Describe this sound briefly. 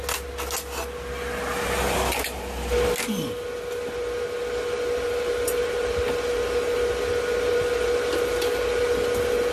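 A power tool's electric motor running at a steady high whine, reaching full speed just as it begins, with a low hum underneath.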